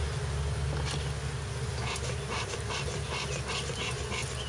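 Honeybees buzzing in a steady hum at an open, crowded hive. About halfway in, a run of light scraping clicks joins it for a couple of seconds.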